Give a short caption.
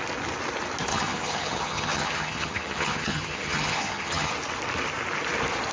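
A black cooking utensil clicks and scrapes against a stone-coated nonstick pan while vegetables are stirred.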